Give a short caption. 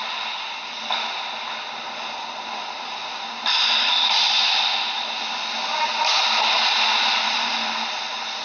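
Ice hockey play in a rink.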